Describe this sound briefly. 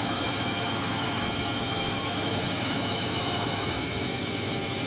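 1997 Haas VF-2 CNC vertical mill running: after a noisy stretch and a brief quieter pause.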